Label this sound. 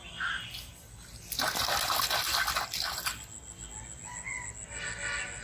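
fish splashing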